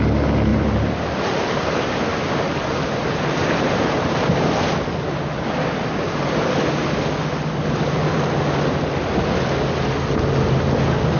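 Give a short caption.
Powerboat engines running over rough water, with waves and spray crashing around the hulls and wind noise on the microphone.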